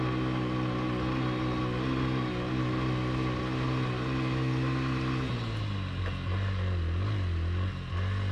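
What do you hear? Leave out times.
Motorcycle engine running as it is ridden, heard from on the bike.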